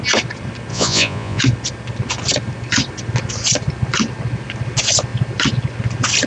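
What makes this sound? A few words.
trading cards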